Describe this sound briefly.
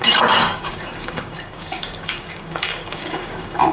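Handling noises at a kitchen counter: a knife, a metal wire rack and a wooden cutting board clinking and knocking, mixed with the rustle of plastic vacuum packaging being cut open. There are scattered short clicks.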